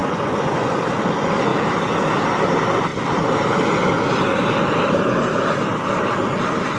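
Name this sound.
propane torch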